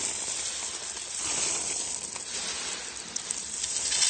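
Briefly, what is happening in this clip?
Leftover groundnut kernels pouring out of the opened bottom outlet of a tractor-drawn planter's metal seed box, a rattling hiss that swells and eases several times as the box is emptied.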